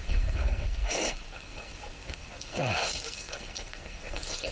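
A hiker breathing hard while clambering up rock: a sharp exhale about a second in, then a short grunt that falls in pitch near the three-second mark, with a few light taps and some wind rumble on the microphone.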